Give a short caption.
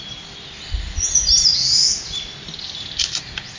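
Paper sticker cutouts being peeled and handled with metal tweezers: scattered light crinkly, rustling peeling sounds with a few sharp clicks.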